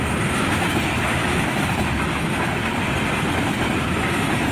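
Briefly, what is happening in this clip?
Freight train of open-top gondola cars rolling past close by, steel wheels running on the rails with a steady, loud noise.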